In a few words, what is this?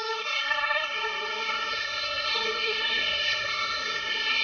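fire engine siren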